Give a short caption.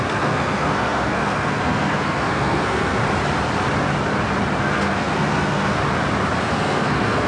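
A steady, loud mechanical rumble with a low hum under it.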